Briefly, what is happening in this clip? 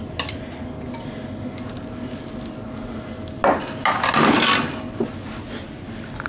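Wooden cooking chopsticks tapping and scraping against a frying pan and a ceramic bowl as egg-topped kakiage is slid onto rice, in scattered sharp clicks.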